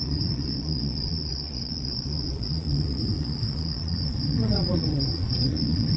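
Crickets trilling in one continuous high-pitched note, over a low background rumble; a faint voice comes in briefly about four and a half seconds in.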